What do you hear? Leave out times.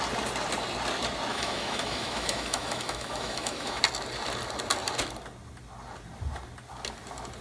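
HO scale model train cars rolling along the track, a steady mechanical clatter of wheels on rails.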